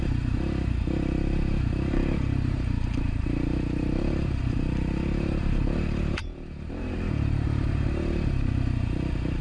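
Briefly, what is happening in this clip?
Dirt bike engine running under load on a rocky trail, its revs rising and falling with the throttle.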